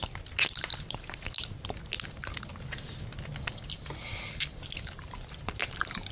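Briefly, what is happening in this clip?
ASMR ear-eating mouth sounds into the silicone ears of a 3Dio binaural microphone.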